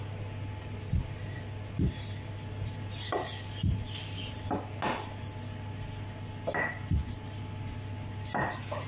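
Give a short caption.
Wooden rolling pin knocking on a granite countertop while bread dough is rolled out: about a dozen sharp separate knocks spread through.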